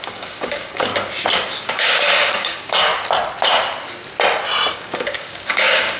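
A utensil knocking and scraping against a stainless-steel pot while soft cooked sweet potatoes are mashed in it. About a dozen irregular strokes, a few of them loud, with a short pause about four and a half seconds in.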